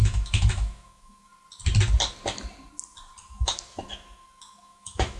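Computer mouse and keyboard clicks in small clusters, with pauses between them.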